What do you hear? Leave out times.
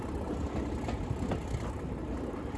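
Steady train noise with the English Electric diesel engine of Class 31 locomotive 31128 running.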